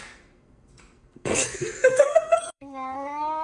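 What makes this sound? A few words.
cat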